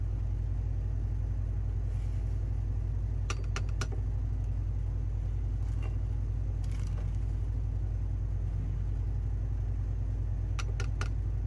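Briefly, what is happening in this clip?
A steady low motor-like hum throughout.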